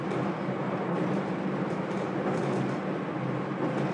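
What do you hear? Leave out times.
Interior running sound of a JR Kyushu 813 series electric multiple unit motor car: steady wheel and track rumble with repeated clicks over rail joints.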